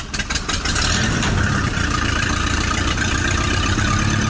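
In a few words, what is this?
tractor engine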